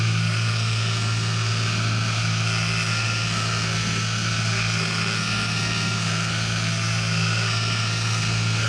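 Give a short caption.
Engine of a rigid-hull inflatable rescue boat running at steady high speed, a constant low drone under the rush of wind and water spray off the hull.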